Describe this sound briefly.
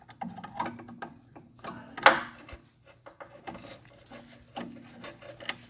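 Small, irregular metal clicks and rubbing as the threaded fitting of a self-leveling suspension hydraulic hose is screwed in by hand.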